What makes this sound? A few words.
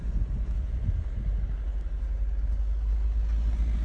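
car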